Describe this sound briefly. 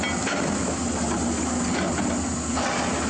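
Doosan DX225LCA hydraulic excavator at work in a quarry: its diesel engine runs steadily under load while the bucket digs and scrapes through earth and broken rock, with stones clattering.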